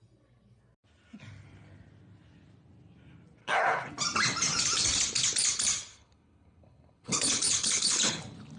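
Corgis barking and growling at each other in two loud, harsh bouts of rapid barks, about three and seven seconds in, with a short bark near the end.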